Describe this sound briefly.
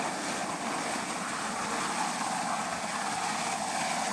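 Eurocopter AS-330 Puma helicopter running: a steady turbine whine over the main-rotor noise.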